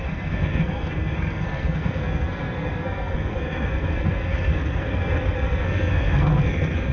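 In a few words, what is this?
longboard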